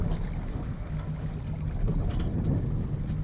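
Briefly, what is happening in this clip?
Wind buffeting the microphone in uneven gusts, the low rumble swelling several times, over water washing along the hull of a Yamaha 24 sailboat sailing slowly in light air.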